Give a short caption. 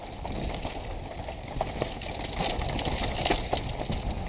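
Mountain bike riding a rough dirt singletrack heard from the bike itself: a continuous rumble of wind on the microphone and tyres over dirt, stones and dry leaves, with frequent small rattles and knocks from the bike over bumps.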